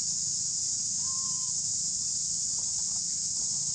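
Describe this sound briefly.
Steady high-pitched drone of an insect chorus.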